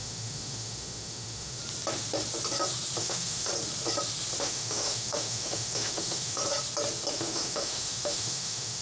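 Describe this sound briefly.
Diced vegetables and rice frying with a steady sizzle in a metal wok, while a metal spatula scrapes and knocks against the pan in quick, repeated strokes.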